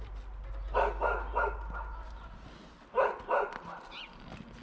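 A dog barking at the wild boars in quick sharp yaps: three about a second in, then two more just past three seconds.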